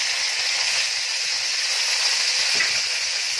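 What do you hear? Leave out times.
Sliced onions dropped into hot oil in a pan, setting off a loud, steady sizzle that starts suddenly and carries on as they fry.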